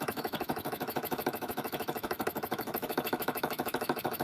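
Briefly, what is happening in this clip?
Small brass model steam engine running fast on steam from a boiling flask, a rapid, steady clatter of ticks from its moving cylinder and linkage.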